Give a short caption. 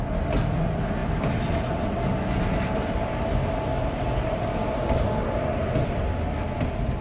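Indian Railways locomotive running close by: a steady low rumble with a constant whine and a few light clicks and clanks.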